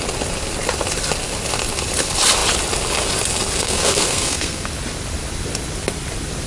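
Small twigs rustling and crackling as they are piled over a freshly lit tinder bundle, busiest around the middle, with a few sharp snaps as the kindling catches. A steady low rumble runs underneath.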